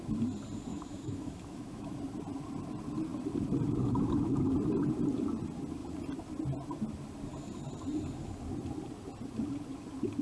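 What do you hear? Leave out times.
Scuba diver breathing through a regulator underwater: a short faint hiss on each inhale.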